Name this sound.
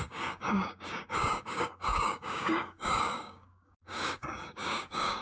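breathing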